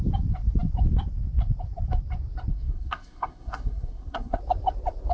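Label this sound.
chicken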